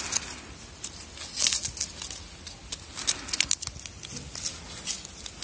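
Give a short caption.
Crinkly plastic wrapper toy on a string crinkling and crackling in short, irregular bursts as a kitten paws and grabs at it, with dry leaves rustling under the kitten.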